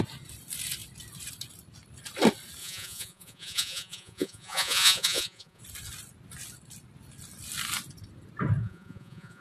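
A wire-mesh cage trap holding a snake being set down and shifted on dry leaves and sandy ground, with a plastic mesh bag being handled: scattered rustles, scrapes and light clicks of the wire.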